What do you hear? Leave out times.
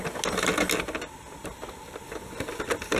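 Plastic toy regional train being handled: scattered clicks and knocks of its plastic body and wheels against hands and Lego track.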